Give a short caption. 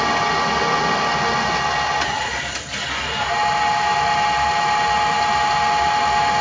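Metal lathe running under power while screw-cutting an M40x1.5 thread, with a steady multi-tone gear whine.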